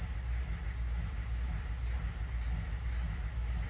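6.5L V8 diesel of a 1995 GMC 3500 HD idling at about 700 rpm, part-way through warm-up, with a loping, uneven idle that sounds like a gas engine with a big cam. The owner links the lope to a newly installed remanufactured fuel injection pump.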